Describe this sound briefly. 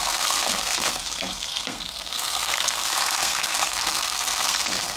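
Shishito peppers sizzling in a frying pan as a soy sauce and water glaze reduces over low heat, with a wooden spatula stirring and scraping through them and a few light knocks against the pan.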